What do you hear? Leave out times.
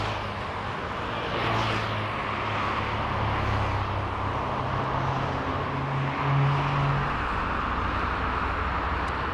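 Steady jet-engine roar from a Boeing 777F moving along the runway, mixed with road vehicles passing several times, each one swelling and fading.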